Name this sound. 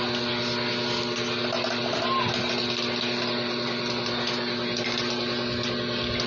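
hum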